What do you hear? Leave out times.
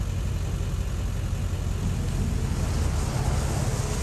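Diesel locomotive engine of an approaching freight train, a steady low rumble that grows gradually louder as it nears.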